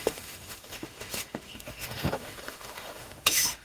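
A metal spatula scraping and clinking in an iron karahi of dal. About three and a half seconds in, the dal is poured from the tipped karahi into a metal pot, with short loud pouring rushes.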